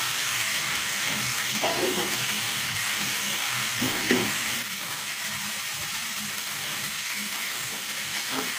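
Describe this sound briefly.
Mango pieces sizzling in a black iron wok while a metal spoon stirs them.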